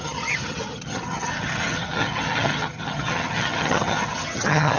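Hand-cranked ice auger grinding into lake ice, a steady rasping scrape as the blades cut the hole, with a short louder burst near the end.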